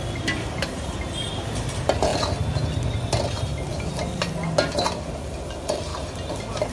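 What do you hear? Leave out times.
Steel ladle repeatedly knocking and scraping against a wok as food is stir-fried and tossed over a high gas flame, with a steady sizzle underneath.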